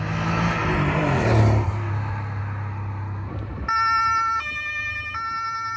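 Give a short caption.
A car drives past with its engine running.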